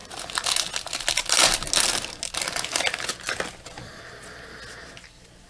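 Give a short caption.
Foil wrapper of a baseball card pack being torn open and crumpled by gloved hands, in repeated bursts of crinkling.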